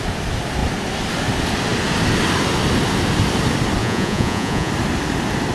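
Steady wash of sea surf breaking on the shore, with wind rumbling on the microphone.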